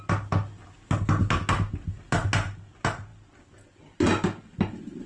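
A cooking utensil knocking and scraping against a pan while tocino simmers: a series of sharp clacks in irregular bunches, with a quick run of them about half a second in.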